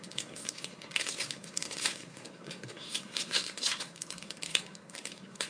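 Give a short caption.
Foil wrapper of a 2012 Bowman Platinum trading card pack being torn open and crinkled by hand.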